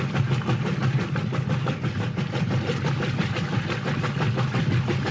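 Whirlpool top-loading washing machine agitating a load: a steady motor hum under the agitator churning clothes through the wash water.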